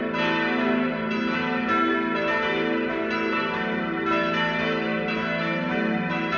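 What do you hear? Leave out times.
Full peal of four church bells ringing together, their strikes overlapping in a continuous, even clangour of several pitches.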